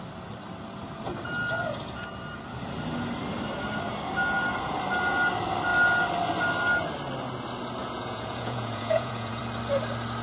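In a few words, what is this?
garbage truck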